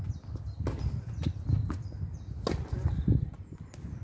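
Tennis rally: several sharp pops of rackets striking the ball and the ball bouncing, the loudest about two and a half seconds in, over a steady low rumble.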